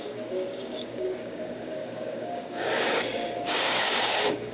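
A person slurping spaghetti: a short slurp about three seconds in, then a longer, louder one lasting most of a second.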